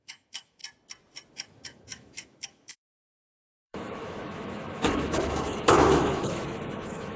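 A quick run of about eleven sharp ticks, about four a second, then a second of silence. Room noise follows, with two loud slaps of a child's boxing gloves hitting a man's bare palms, the second the louder, echoing in the room.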